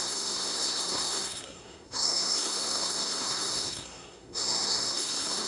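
Breath blown in three puffs of about two seconds each through a small turbine water-flow sensor, its impeller whirring at a high pitch during each puff. The blowing turns the sensor as if water were flowing, to test the controller's water-volume count.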